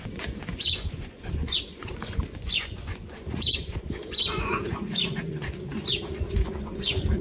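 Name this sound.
bird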